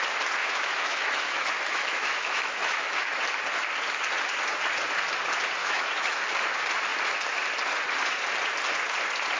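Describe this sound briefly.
Large theatre audience applauding, a dense, steady clapping that keeps on without a break.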